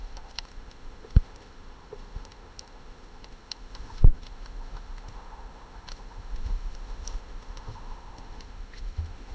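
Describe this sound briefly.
Sea water heard from underwater on a camera's microphone: muffled sloshing and gurgling, with scattered sharp clicks and knocks.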